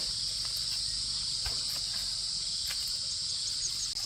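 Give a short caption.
Insects chirring steadily in a high, even drone.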